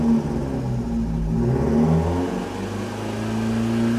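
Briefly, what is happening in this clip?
Fiat 500 Abarth's 1.4 turbo MultiAir four-cylinder engine idling steadily.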